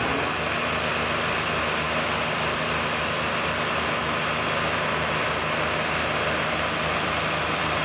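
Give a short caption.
Diesel tractor engines running hard under heavy load as two tractors pull against each other in a tug-of-war: a steady drone with a regular low throb.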